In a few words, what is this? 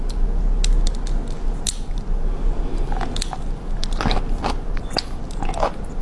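chewing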